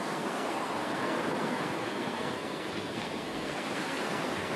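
Ocean surf: waves breaking and washing up a sandy beach, a steady rushing noise.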